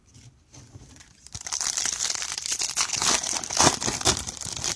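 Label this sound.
card pack wrapper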